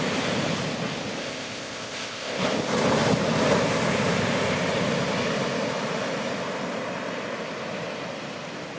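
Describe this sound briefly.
Heavy shorebreak surf.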